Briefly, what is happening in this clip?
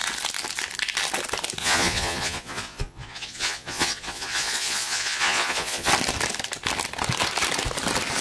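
Foil wrappers of Panini Prizm trading card packs crinkling and tearing as packs are opened one after another.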